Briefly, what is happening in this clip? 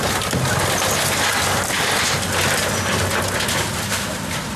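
Komatsu 200 hydraulic excavator demolishing a house: wood and debris crunch and crackle as they are crushed, over the steady hum of the machine's running diesel engine.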